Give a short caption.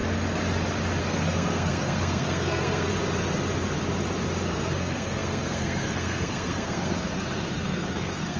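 Cummins KTA19-G4 turbocharged inline-six diesel engine of a 500 kW generator set running steadily at constant speed, a continuous low drone.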